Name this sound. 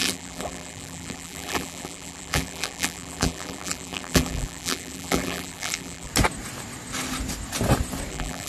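taps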